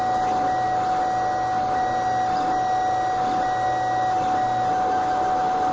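Lulzbot TAZ 5 3D printer printing: a steady high hum runs under short whines from its stepper motors. The whines start and stop every second or so as the print head makes its moves.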